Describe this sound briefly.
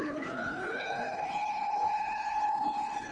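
Fire engine siren wailing.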